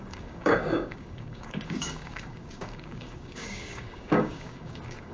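Kitchen clatter of dishes and glassware: two sharp knocks about three and a half seconds apart, with quieter clinks and a brief hiss between them.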